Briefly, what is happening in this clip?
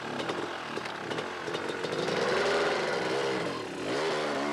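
Two-stroke motocross motorcycle engine revving and pulling away, its pitch rising and falling several times as the rider works the throttle and shifts.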